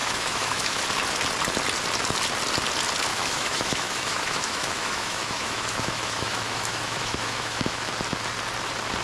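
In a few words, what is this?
rain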